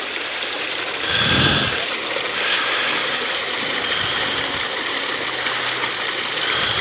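A yak gives one short, low, breathy snort about one and a half seconds in, over a steady hiss of wind on the microphone.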